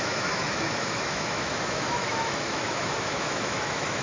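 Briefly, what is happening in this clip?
Waterfall cascading down rock ledges into a pool: a steady, even rush of falling water.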